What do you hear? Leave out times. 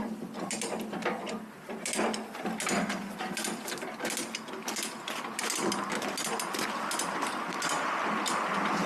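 Metallic clicks and clanks of trailer tie-down gear and steel loading ramps being worked by hand, including the ratcheting of a chain binder.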